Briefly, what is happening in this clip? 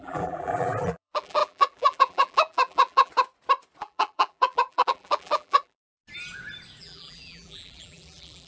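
A lion roaring in a few long, growling calls.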